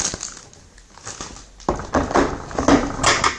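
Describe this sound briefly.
Cardboard retail box of a Yeelight Lightstrip Plus being handled and opened: taps, scrapes and rustling of cardboard and packaging against the desk.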